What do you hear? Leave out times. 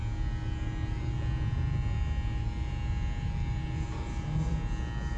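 Electric hair clippers buzzing steadily under a low electrical hum.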